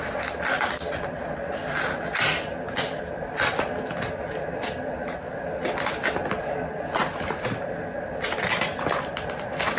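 Cardboard packaging being handled as a sleeve is worked off a box: scattered light clicks, taps and scrapes, with one sharper click about two and a half seconds in.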